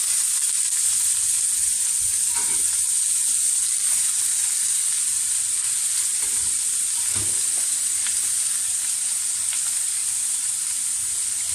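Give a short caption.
Diced vegetables frying in hot oil in a non-stick crepe pan: a steady sizzle, with scattered knocks and clatters as pieces go in and are moved about.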